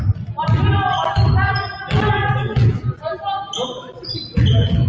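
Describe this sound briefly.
A basketball dribbled on a hardwood gym floor in repeated bounces, with voices shouting in the gymnasium.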